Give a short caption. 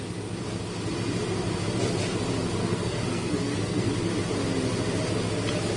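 An engine running steadily at an even speed, a continuous hum with no revving.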